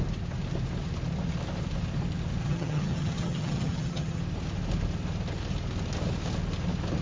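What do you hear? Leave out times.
Steady thunderstorm noise: rain and wind, with a constant low rumble underneath.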